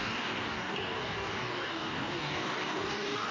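Steady street traffic noise: cars moving slowly along the road past the camera, growing a little louder near the end as one draws close.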